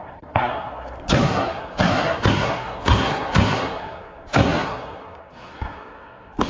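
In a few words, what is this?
pistol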